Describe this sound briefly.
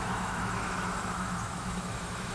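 Steady ambient background noise with a faint low hum and no distinct sound events.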